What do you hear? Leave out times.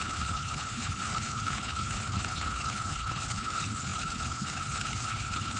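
Brood X periodical cicadas in a chorus: a steady drone held on one pitch, with a crackling rustle underneath from the massed insects.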